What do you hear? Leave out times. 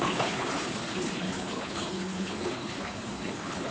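Steady rush of running water from a pedicure spa chair's foot basin.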